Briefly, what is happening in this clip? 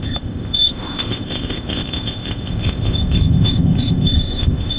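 Handheld metal detector pinpointer probe beeping as it is pushed through wood chips.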